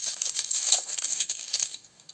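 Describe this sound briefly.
Foil candy wrappers crinkling and tearing as chocolate umbrellas are unwrapped by hand, in several bursts with quieter gaps. A few sharp clinks come from the chocolates being set down on a ceramic plate.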